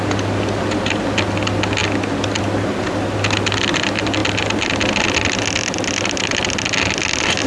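A dense patter of light clicks and rustling over a steady low hum, growing busier about three seconds in and easing near the end.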